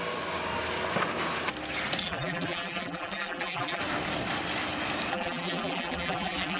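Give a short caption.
Bobcat 753 skid-steer loader's diesel engine running as it tears down a wood-framed sheet-metal shed, with wood cracking and splintering and crushing debris over the engine.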